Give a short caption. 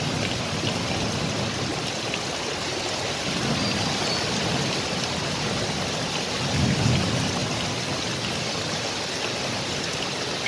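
Heavy rain falling steadily, a dense even hiss. A few brief low rumbles swell up.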